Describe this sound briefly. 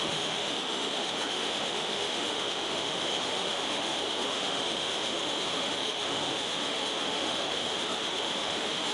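Pilfer-proof cap making machinery running, a steady, loud mechanical noise with a strong high hiss and no break or change.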